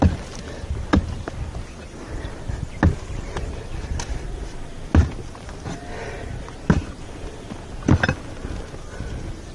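A wooden-handled pick striking into a hard earth and stone wall: six sharp blows, unevenly spaced a second or two apart.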